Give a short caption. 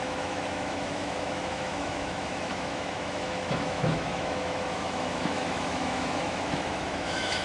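Cat 336 Next Generation hydraulic excavator running steadily, its engine and hydraulics giving a constant hum. Its demolition attachment crunches into concrete and masonry.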